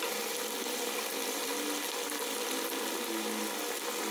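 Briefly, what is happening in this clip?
Kajjaya fritters of rice flour and jaggery deep-frying in a pan of oil over a medium-low flame: a steady sizzle full of fine crackles.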